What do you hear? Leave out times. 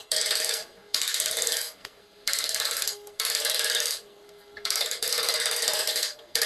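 Sharp bench chisel pushed by hand, paring shavings off a small wooden block, each cut a crisp slicing hiss.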